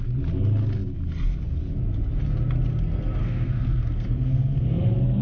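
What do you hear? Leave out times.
Car engine running with a steady low rumble.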